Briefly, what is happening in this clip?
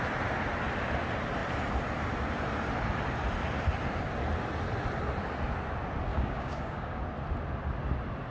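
City street traffic.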